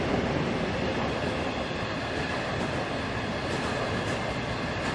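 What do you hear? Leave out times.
Locomotive-hauled passenger train rolling past.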